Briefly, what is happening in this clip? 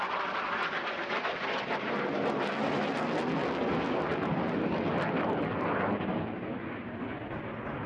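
Saab JAS 39 Gripen C's single Volvo RM12 jet engine in a display pass.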